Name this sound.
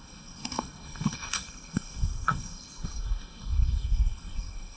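ambience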